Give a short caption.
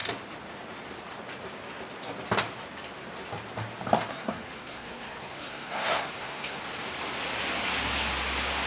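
Light clicks and metal knocks of parts being handled as a small electric water pump is put back together.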